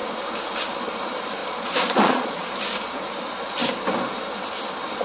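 Kitchen knife chopping cabbage on a wooden cutting board: a handful of irregular, sharp chops over a steady background noise.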